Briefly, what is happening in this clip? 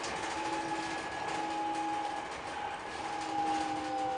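Cabin sound of a 2018 BYD K9M battery-electric bus under way: the whine of the electric drive motors, several steady tones over road and body noise.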